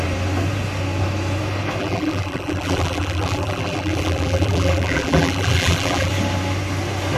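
Tracked hydraulic excavator's diesel engine running steadily with a deep hum as its arm pulls down a brick building, with a few knocks of falling masonry, the sharpest about five seconds in.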